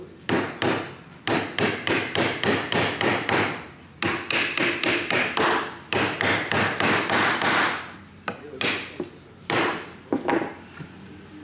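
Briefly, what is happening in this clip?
Claw hammer striking wood, knocking the joints of a wooden window frame together.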